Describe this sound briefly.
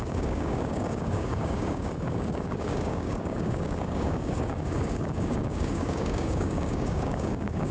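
Motorcycle cruising steadily on the open road: wind rushing over the microphone over the engine's steady running.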